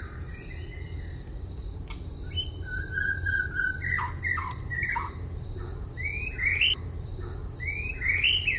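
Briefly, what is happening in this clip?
Several birds singing and calling over one another in quick whistled notes that rise and fall, over a steady, high, fast-pulsing insect buzz.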